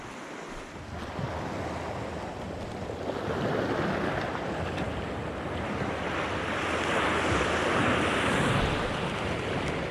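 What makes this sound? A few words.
ocean waves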